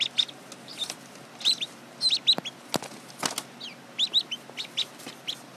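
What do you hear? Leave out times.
Newly hatched ducklings peeping: many short, high-pitched peeps throughout, over a steady low hum.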